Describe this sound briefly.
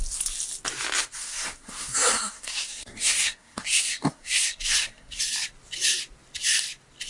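Fingers scrubbing a cat's wet, foam-lathered face and chin fur close to the microphone.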